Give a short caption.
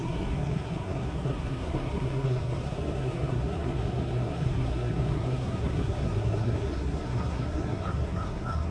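Low steady hum of a boat engine.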